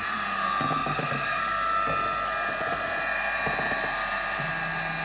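Electric hand mixer running steadily with a constant motor whine, its twin beaters working through thick cake batter.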